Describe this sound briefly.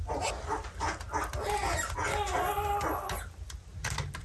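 Light clicking and rustling of tortilla chips being laid into a cast-iron skillet and toppings dropped onto them.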